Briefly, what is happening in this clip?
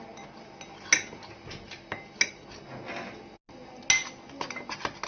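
Metal spoon stirring a thick spice paste in a glass bowl, clinking and scraping against the glass at irregular intervals.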